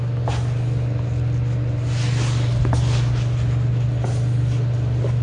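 A steady low hum, with soft rustling a few times and a couple of faint clicks about two and a half seconds in, as a pet genet moves about and nibbles at a hand.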